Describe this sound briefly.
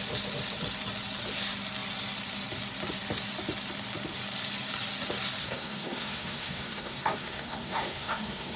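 Diced bacon sizzling in a frying pan as a slotted spatula stirs it.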